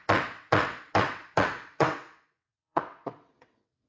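Steel ball peen hammer striking a pin punch to drive a roll pin out of an AR-15 buffer: five or six sharp metallic strikes about two a second, each ringing briefly. After a short pause come three lighter clicks.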